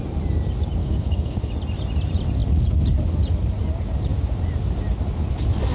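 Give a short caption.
Outdoor field ambience.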